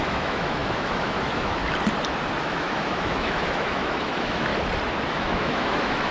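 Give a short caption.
Shallow surf washing around the legs over sand.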